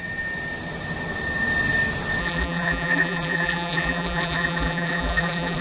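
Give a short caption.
Jet aircraft engine noise.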